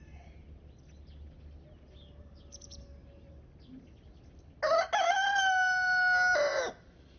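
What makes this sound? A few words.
rooster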